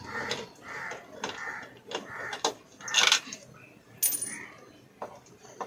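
Metal clicks and clinks of a 10 mm spanner undoing the stator bolts on an LG front-load washer's direct-drive motor, with a louder metallic scrape about three seconds in. Repeated animal calls sound in the background.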